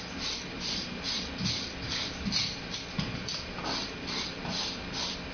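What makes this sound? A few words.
fish scaler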